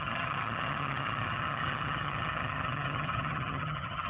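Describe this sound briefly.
Swaraj 744 FE tractors' three-cylinder diesel engines running hard under load, their level swelling and easing, as a tractor bogged in deep mud is worked free.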